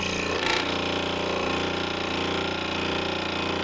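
Scroll saw running with a steady, even hum as its reciprocating blade makes relief cuts into a cherry board, with a brief brighter hiss of the cut about half a second in.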